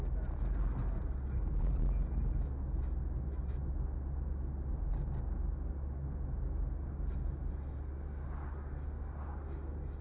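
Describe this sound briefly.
Car running, heard from inside the cabin: a low engine and road rumble.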